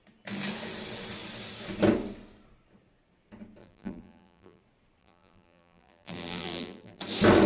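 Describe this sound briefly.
Electric drill with a screwdriver bit driving screws into the metal backplate of a door handle-lock.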